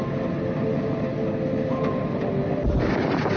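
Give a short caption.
Storm wind buffeting the microphone, with the running noise of a vehicle underneath.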